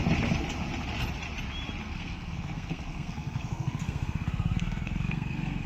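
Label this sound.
truck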